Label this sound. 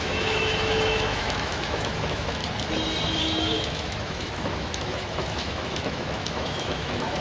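rain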